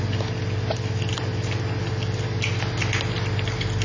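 Cat chewing and crunching through a rodent's bones: irregular sharp clicks and crunches, the loudest two a little past the middle, over a steady low hum.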